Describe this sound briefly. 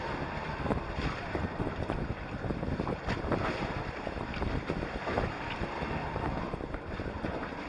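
Wind buffeting the microphone over water splashing against the hulls of a small trimaran under sail, in an irregular, continuous wash.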